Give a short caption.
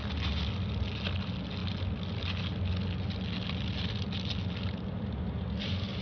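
A gloved hand squishing and mixing wet chili paste in a metal pot: patchy wet squelching and plastic rustling that come and go, over a steady low hum.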